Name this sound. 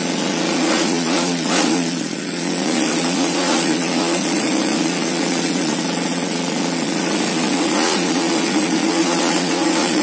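motorcycle engine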